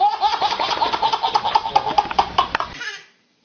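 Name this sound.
child laughing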